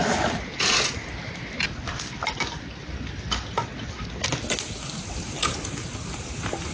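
Dry sticks of firewood knocking and clattering as they are laid over a smouldering campfire: a scattered run of sharp clicks and knocks, most of them in the first six seconds.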